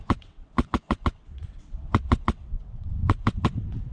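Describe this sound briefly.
Airsoft rifle firing about a dozen sharp shots in four quick strings of two to four, each a crisp snap.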